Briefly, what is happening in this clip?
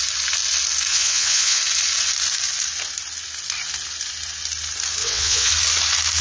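Chicken and onions sizzling on a hot marble slab over charcoal embers: a steady frying hiss.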